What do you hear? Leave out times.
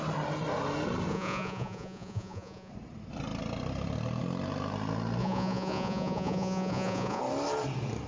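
Modified diesel pickup truck engines revving hard.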